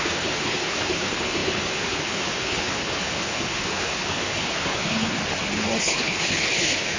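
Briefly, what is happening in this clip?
Small waterfall running over rocks: a steady rushing hiss.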